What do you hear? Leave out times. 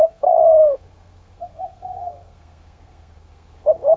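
A spotted dove cooing as a decoy.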